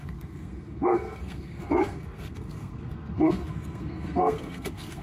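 A malamute barking four times, short single barks about a second apart.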